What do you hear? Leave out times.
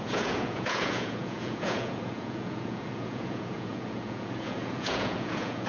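Sharp snaps and thuds of karate movement: gi sleeves snapping and bare feet stepping and stamping on the floor as two children work through the kata Tekki Shodan, about seven strokes spread irregularly over a steady low hum.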